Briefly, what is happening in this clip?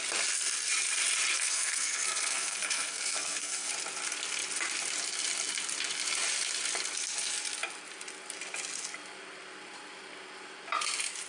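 Food sizzling in oil in a rectangular nonstick frying pan, with light clicks of chopsticks against the pan as the pieces are turned and lifted out.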